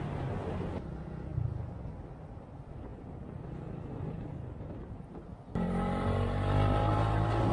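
Motorcycle engine running under way, with road and wind noise. The sound turns muffled about a second in, then comes back suddenly louder near six seconds in, where the engine holds a steady note.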